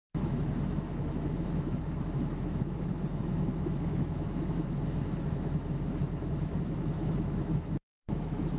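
Motorboat engine running steadily while under way, a low drone. It cuts out to silence for a moment twice, just after the start and about seven and a half seconds in.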